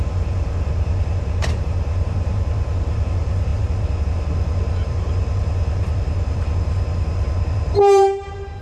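Steady low, pulsing rumble of a train. About eight seconds in it breaks off, and a short, loud single-tone train horn blast sounds and quickly fades.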